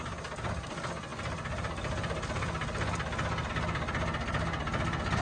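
Tractor's diesel engine running steadily, heard up close from the driver's seat.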